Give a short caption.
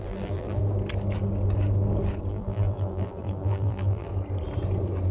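Eating sounds at the table: chopsticks clicking against a cast-iron cauldron-lid griddle, lettuce wraps being folded, and chewing, in many short irregular clicks and crackles. A steady low hum runs underneath.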